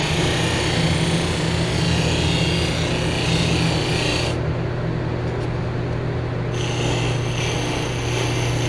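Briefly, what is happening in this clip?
Bench polishing motor running with a steady hum while a stainless steel trim strip is pressed against the spinning buffing wheel, giving a continuous rasping rub.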